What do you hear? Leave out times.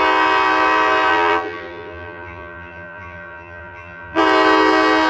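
Union Pacific diesel locomotive's air horn sounding several notes together as it approaches a grade crossing.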